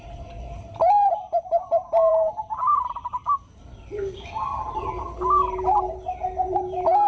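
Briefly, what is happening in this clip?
Zebra doves of the Bangkok perkutut type cooing: repeated phrases of quick notes ending on a held note, from more than one bird overlapping.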